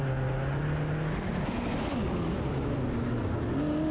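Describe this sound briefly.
Midget race car engine heard from the onboard camera at race pace, loud and continuous. Its pitch climbs hard on the throttle and drops each time the driver lifts.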